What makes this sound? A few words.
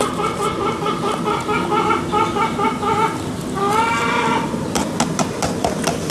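animal call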